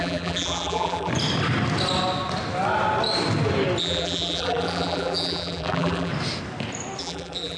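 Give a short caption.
Futsal being played in an echoing sports hall: sneakers squeaking sharply and often on the wooden court, the ball thudding off feet and floor, and players' shouted calls.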